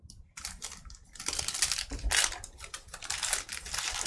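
Crinkling of a trading-card pack wrapper and plastic card holders being handled, with many small irregular clicks and crackles.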